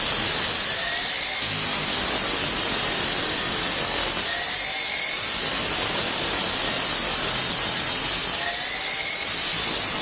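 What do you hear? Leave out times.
Abrasive chop saw cutting through steel exhaust tubing: a loud, harsh grinding, its pitch wavering as the wheel is pressed through.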